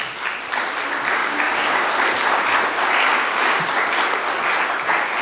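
Audience applauding: many hands clapping, starting suddenly and keeping up steadily.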